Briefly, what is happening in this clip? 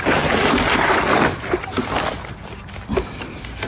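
Ozark Trail 45-quart hard plastic wheeled cooler being tipped over and turned on a plastic tarp.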